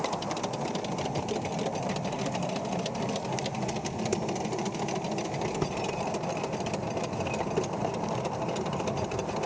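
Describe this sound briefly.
Miniature steam locomotive running at speed along its track, with a steady, rapid mechanical clatter.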